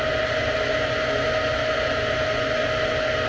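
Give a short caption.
Lennox gas furnace's draft inducer motor running with a steady hum and a faint steady whine, the furnace on a call for heat.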